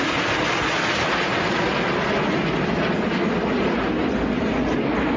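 Jet engines of a formation of small jets flying past overhead: a steady, unbroken noise.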